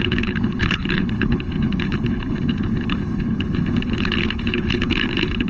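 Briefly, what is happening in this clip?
Bicycle rolling over brick and paved surfaces.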